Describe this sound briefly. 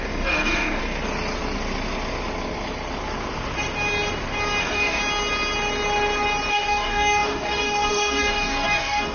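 Bus and coach horns honking in protest. A couple of short blasts come first.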